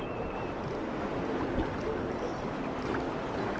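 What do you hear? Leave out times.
Swollen river current rushing steadily: a high, fast-flowing river running full after days of rain.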